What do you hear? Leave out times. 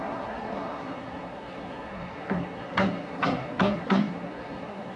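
Hammer driving nails into wood framing.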